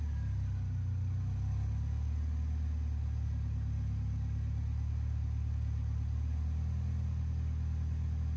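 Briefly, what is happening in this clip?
Car engine starting and running through an open exhaust with no muffler, just headers cut off about two feet past the manifold.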